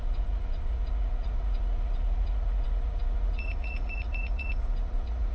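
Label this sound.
truck engine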